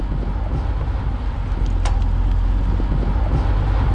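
A car driving steadily on a highway, heard from its open tailgate: a low rumble of road and wind noise. There is a single faint click about two seconds in.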